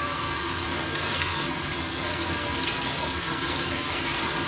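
Water running steadily from a tap into a stainless-steel galley sink, over a steady low machinery hum.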